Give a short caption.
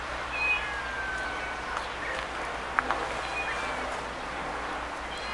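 Domestic cat meowing faintly, with a few sharp clicks.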